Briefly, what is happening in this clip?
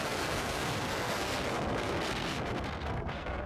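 Steel hyper roller coaster train running at speed, with a loud rush of wind on the microphone and the rumble of the train on its track. Riders' drawn-out screams rise and fall again and again over the noise.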